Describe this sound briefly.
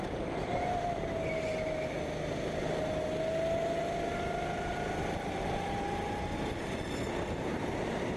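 Go-kart engine running hard, its pitch rising and falling repeatedly with the throttle through the laps.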